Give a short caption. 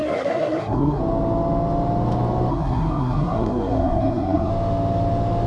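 Turbocharged 2JZ six-cylinder engine of a Lexus SC300 drag car in several cut-together runs.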